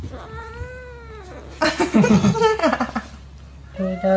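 Domestic cat meowing: one drawn-out meow that rises and falls in pitch, a louder, harsher stretch of calling about two seconds in, and a long, steady call starting near the end.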